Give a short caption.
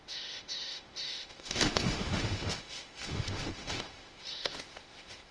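A crow-family bird calls in repeated runs of rapid, harsh notes, a handful of notes per run, with short pauses between runs.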